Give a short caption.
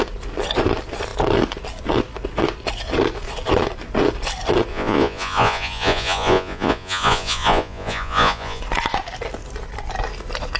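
Hard clear ice being bitten and chewed close to a lapel microphone.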